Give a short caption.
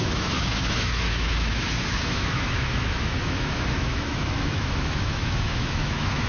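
Heavy rain pouring down in a steady hiss, with a low rumble of passing road traffic underneath.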